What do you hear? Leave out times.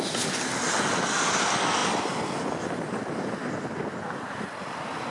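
Footsteps crunching through deep snow.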